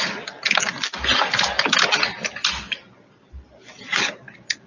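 Typing on a computer keyboard: a dense run of key clicks for about three seconds, then a few scattered clicks.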